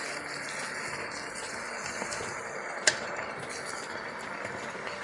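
Shredded cabbage and vegetables sizzling steadily in a stainless steel pot as they are stirred with a wooden spoon, with one sharp click about three seconds in.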